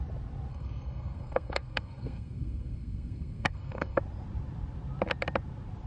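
Dry leaf litter crackling in short clusters of sharp clicks as macaques move about on it, three times, over a steady low rumble.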